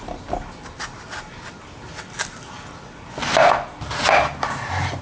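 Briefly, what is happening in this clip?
Kitchen prep sounds.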